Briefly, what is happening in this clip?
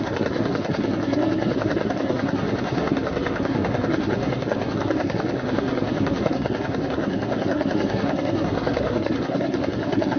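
Motorboat engine running steadily, a fast even chugging heard from on board.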